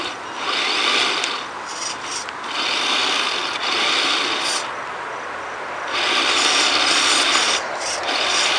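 Tamiya Tundra RC truck's electric drivetrain whirring and grinding in on-off bursts of throttle, its tires scrubbing and churning against brush as it struggles and gets stuck.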